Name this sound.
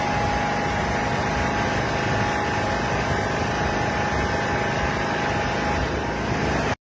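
background noise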